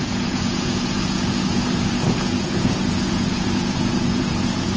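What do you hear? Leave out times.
Chicken and vegetable stir-fry sizzling steadily in a frying pan, over a steady low hum.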